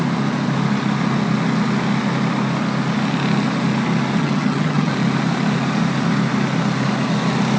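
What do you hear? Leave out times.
Trailer-mounted pressure washer's engine running steadily while a rotary surface cleaner sprays high-pressure water onto brick pavers: a constant engine hum under an even hiss of spray.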